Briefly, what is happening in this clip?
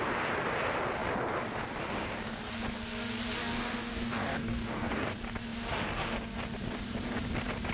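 A multirotor FPV drone's electric motors and propellers humming steadily, heard through the onboard camera's microphone, with wind rushing over the microphone.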